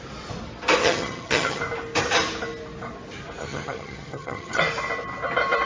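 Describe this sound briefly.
A weightlifter's forceful breaths during a paused barbell front squat.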